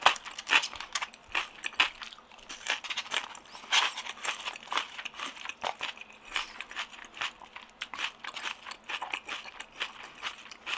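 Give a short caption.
Close-miked mouth sounds of eating black bean sauce noodles (ganjjajang).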